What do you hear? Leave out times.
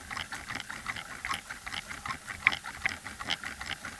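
Underwater sound picked up by a camera towed through the river behind a trolled jig.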